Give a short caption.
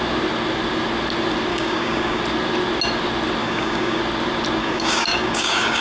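Chopsticks tapping and scraping a ceramic donburi bowl while eating rice topped with egg.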